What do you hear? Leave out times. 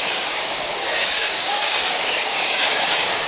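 Several rear-wheel-drive RC drift cars sliding around the track together: a steady high hiss and scrape of hard drift tyres skating sideways on the smooth floor.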